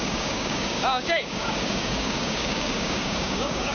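Small waterfall pouring over rock, a steady rush of water. A brief vocal call cuts in about a second in.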